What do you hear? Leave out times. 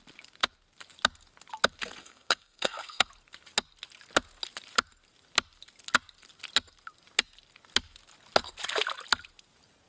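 Wood being chopped with a blade.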